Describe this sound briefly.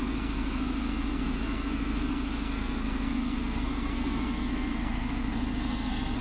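Caterpillar D11 bulldozer's diesel engine running steadily and loudly as the blade pushes a load of ripped soil and sandstone.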